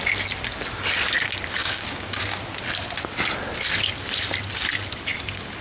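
Pebbles and shell fragments clicking and rattling as a hand picks through wet river gravel in a wire-mesh sifting screen.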